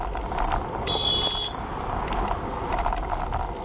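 Steady wind and road noise on a moving bicycle's handlebar microphone, with a brief high-pitched squeal about a second in.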